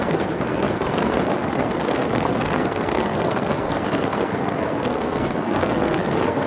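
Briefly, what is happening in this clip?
Steady running noise of a railway passenger coach travelling at speed, wheels rumbling on the rails, with wind buffeting the microphone at the open coach window.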